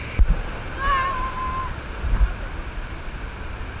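Steady rush of water pumped over an artificial standing-wave surf ride. About a second in, a brief high-pitched shout rises above it, and there is a short low thump near the start.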